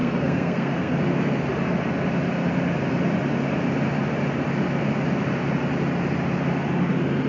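Small plane's engine droning steadily in flight, with rushing airflow, heard from inside the cabin.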